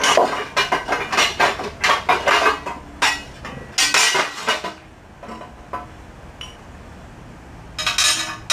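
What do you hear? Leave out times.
Irregular bursts of metal clinking and clattering: tools and small steel parts being handled at a pillow-block bearing housing.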